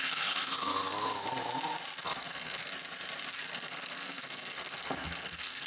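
Toothpaste tube and toothbrush being handled over a steady hiss, with two sharp clicks about two and five seconds in, such as the tube's cap snapping. A brief falling tone, like a voice, comes in the first two seconds.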